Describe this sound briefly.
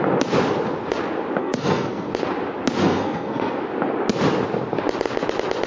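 Evolution Fireworks 'Avatar' multi-shot firework cake firing a steady stream of shots, sharp bangs one after another over a continuous hiss.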